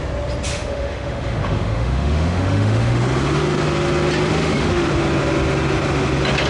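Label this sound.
excavator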